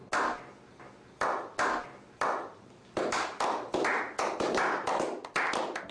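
A slow clap by a small group of people: single sharp handclaps spaced about half a second to a second apart, speeding up about halfway through into quicker clapping by several pairs of hands.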